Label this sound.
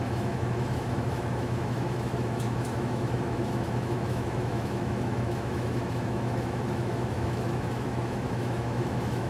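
rifle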